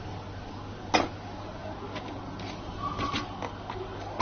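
Sharp metallic clicks of small repair tools such as tweezers being handled and set down on a metal board holder and workbench: one loud click about a second in, a few lighter clicks after three seconds and another near the end, over a low steady hum.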